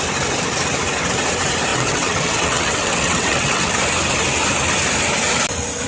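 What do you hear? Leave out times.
Combine harvester running while harvesting in the field: a steady din of engine and threshing machinery.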